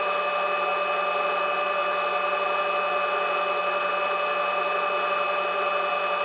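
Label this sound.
background noise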